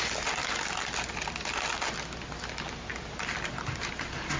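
Clear plastic packaging crinkling and rustling under handling fingers: a quick run of small crackles and clicks that thins out after about two seconds.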